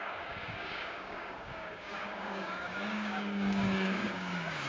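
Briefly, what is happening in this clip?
SEAT Ibiza hillclimb race car's engine running hard as it takes a bend and drives close past.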